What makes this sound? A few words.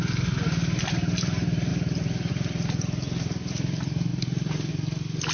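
engine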